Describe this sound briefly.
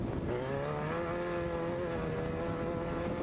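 Volkswagen-based race buggy's engine running hard under load, heard on board.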